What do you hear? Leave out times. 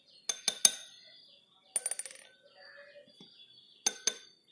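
Sharp ringing clinks of small hard objects, about eight of them at irregular intervals, over faint continuous bird chirping.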